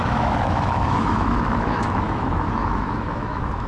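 A motor vehicle passing along a cobbled street, engine and tyre noise loudest about a second in, then slowly fading.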